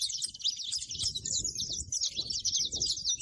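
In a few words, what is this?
finch flock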